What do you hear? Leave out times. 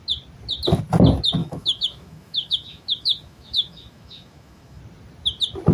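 Baby bantam chicks and an Indian Runner duckling peeping.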